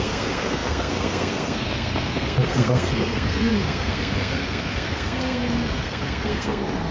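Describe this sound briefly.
Heavy downpour: steady rain falling on pavement and road.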